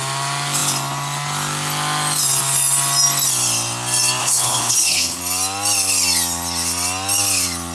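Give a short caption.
Engine-powered brush cutter running hard while cutting grass.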